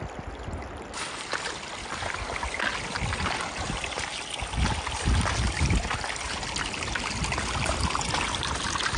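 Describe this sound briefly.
Low gusts of wind on the microphone over a faint hush.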